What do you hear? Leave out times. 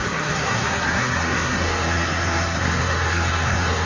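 Diesel engine of a light flatbed truck running as the truck moves about slowly.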